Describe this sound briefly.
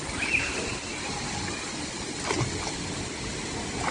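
Pool water sloshing and lapping around a wader.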